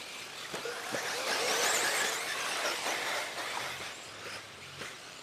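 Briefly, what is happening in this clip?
1/5-scale electric RC buggy passing close on dirt.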